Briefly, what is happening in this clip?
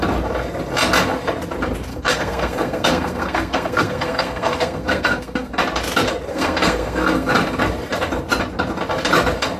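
Hand-worked barrel-reaming bench: the chain feed and crank mechanism clicking and rattling steadily as a reamer is drawn through a rifle barrel's bore, stopping briefly a few times.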